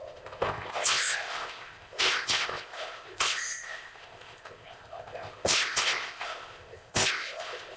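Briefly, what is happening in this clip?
A rifle fired in a string of shots, about fifteen in all, spaced irregularly with pauses between groups, as the shooter engages steel targets.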